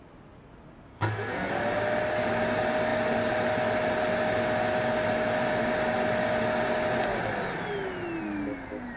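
Cordless stick vacuum cleaner switched on about a second in. Its motor spins up quickly to a steady high whine and runs, then it is switched off and winds down, the whine falling away.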